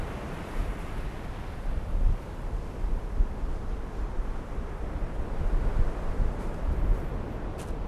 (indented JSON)
{
  "title": "Taitung City, Taiwan - Sound of the waves",
  "date": "2014-01-16 11:30:00",
  "description": "At the beach, Sound of the waves, Zoom H6 M/S, Rode NT4",
  "latitude": "22.75",
  "longitude": "121.16",
  "timezone": "Asia/Taipei"
}